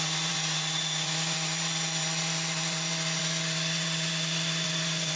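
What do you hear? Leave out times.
Electric random-orbit sander running with a steady hum.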